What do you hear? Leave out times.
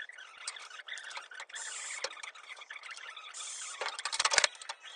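Workshop handling noises: a pocket-hole jig, bar clamps and a board being shifted and clamped on a table-saw top.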